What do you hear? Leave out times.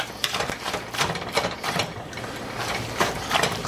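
Boiled potatoes being mashed by hand in a pot.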